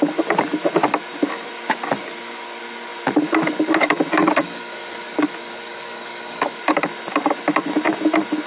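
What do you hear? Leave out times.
Chef's knife chopping vegetables on a plastic cutting board: runs of quick sharp knocks with short pauses, mixed with lighter clatter as the pieces are handled.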